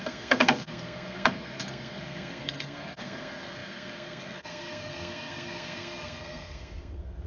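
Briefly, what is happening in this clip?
Pork liver pieces sizzling steadily in a nonstick frying pan, with frequent sharp clicks and scrapes of a wooden spoon against the pan as they are stirred.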